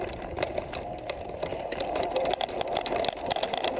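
Crystalyte H4065 electric bike hub motor whining under load on a steep climb, with the bike rattling and knocking over rough rock throughout.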